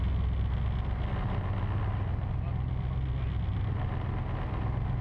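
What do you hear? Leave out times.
Twin Mercury Racing 1350 V8 engines of an offshore catamaran running steadily under way, a loud low drone mixed with rushing water from the wake.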